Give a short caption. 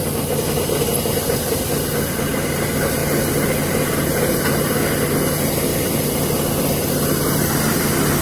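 Kubota ER470 combine harvester's diesel engine running steadily while its unloading auger pours threshed rice grain into a bag, the falling grain giving a continuous hiss over the engine hum.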